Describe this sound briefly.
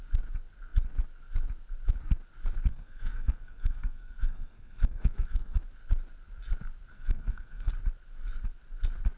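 A hiker's footsteps on a gravel and dirt trail.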